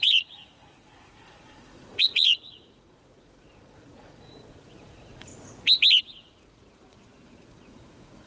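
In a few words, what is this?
bulbul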